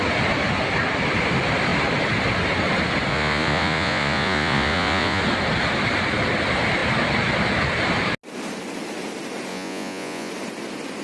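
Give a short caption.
Rushing floodwater of a muddy river in spate: a steady, loud noise of churning water.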